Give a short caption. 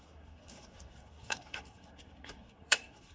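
Sharp plastic clicks and knocks of a radiator cooling-fan shroud being fitted and clipped into place.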